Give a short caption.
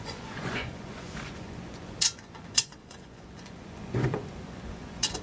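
Stainless steel ice shaver cover and its screws being handled and fitted back on: irregular metal clinks and taps.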